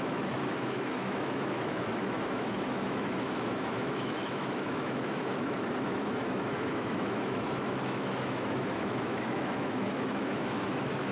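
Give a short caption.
An R142 subway train running out along the station platform: a steady, loud rumble of steel wheels on the rails.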